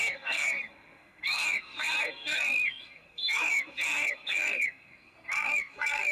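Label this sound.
crowd chant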